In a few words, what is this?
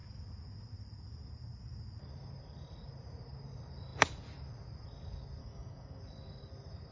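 golf shot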